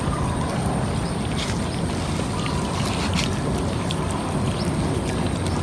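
Several cats eating raw minced chicken: chewing and smacking, with scattered small clicks and one sharper click right at the start, over a steady low background rumble.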